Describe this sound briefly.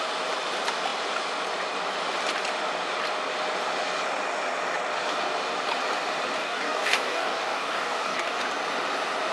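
Loaded inland tanker barge passing at speed: a steady mix of its 1200 hp MTU diesel running and water rushing along the hull, with a faint steady hum.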